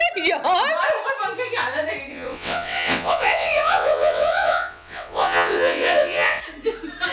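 Excited shrieking, shouting and laughing voices, with repeated sharp slaps and smacks as people scuffle at close quarters. There is a short lull about four and a half seconds in.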